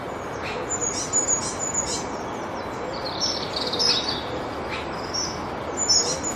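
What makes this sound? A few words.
songbird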